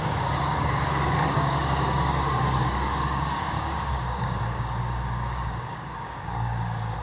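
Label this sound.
fire truck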